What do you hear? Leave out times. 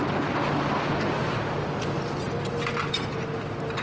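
Tracked demolition excavators, among them a Liebherr R 936, run their diesel engines steadily while their attachments work through broken concrete and rebar.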